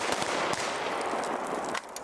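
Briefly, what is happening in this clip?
Several AR-15-style rifles firing rapid, overlapping strings of shots from a firing line.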